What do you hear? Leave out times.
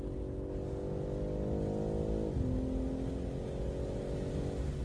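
2023 BMW M3 Competition's twin-turbo inline-six under hard acceleration on track. Its pitch climbs through each gear and drops sharply at each upshift, several times over.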